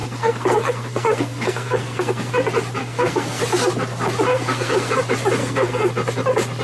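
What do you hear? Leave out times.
A litter of newborn Bernese mountain dog puppies nursing, making a continuous stream of many small squeaks and grunts as they suckle. A steady low hum runs underneath.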